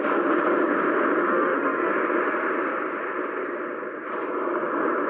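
Cheap aurora projector lamp's small built-in speaker playing one of its stock ambient sound tracks: an even rushing noise with no clear tone, swelling louder at the start and again about three and a half seconds in.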